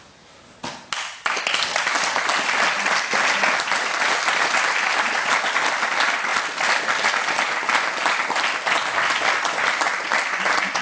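A group of people applauding, breaking out after a couple of sharp first claps about a second in and going on steadily.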